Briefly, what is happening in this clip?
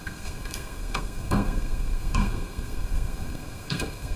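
Metal parts of a Tonka toy racing car clicking, clinking and knocking as they are handled and set down on a table.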